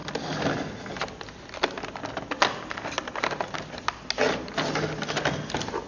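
Plastic toy kitchen pieces handled on a tabletop: a busy run of small clicks, knocks and crackling from the toy's hard plastic and the clear plastic packaging around its pots.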